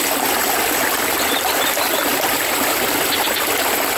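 Steady hiss of water trickling through a small ditch, with a faint, high, steady tone above it.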